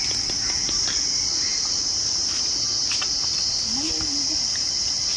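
Steady, high-pitched buzzing drone of insects in the forest canopy, unbroken throughout, with a few faint crackles of dry leaf litter underfoot.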